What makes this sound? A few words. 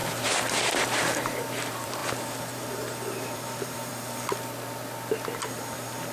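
camera handling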